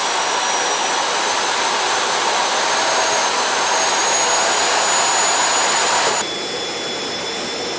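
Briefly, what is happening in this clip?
Electric ducted fan running on a thrust test stand, blowing through its ducting and turning-vane nozzles.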